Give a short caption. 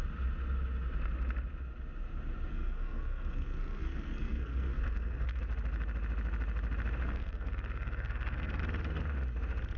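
Motorcycle riding at highway speed: a steady engine drone under loud wind buffeting on the microphone, with a couple of brief dips in level.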